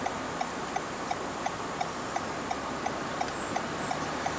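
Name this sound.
turn signal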